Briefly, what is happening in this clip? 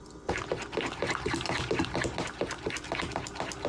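A run of light knocks and quick clicks.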